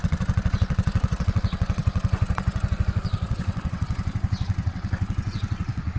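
Kymco Xciting 400i maxi-scooter's single-cylinder four-stroke engine idling steadily, with an even, rapid exhaust pulse.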